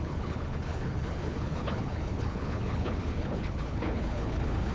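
Steady low rumble of a river tourist boat's engine, with a few faint knocks.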